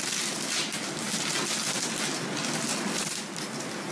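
A clear plastic accessory bag crinkling and rustling as hands handle and open it, in irregular crackly bursts over a steady low background hum.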